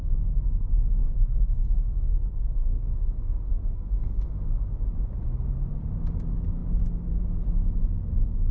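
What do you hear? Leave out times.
Car driving slowly, a steady low rumble of engine and tyres on the road.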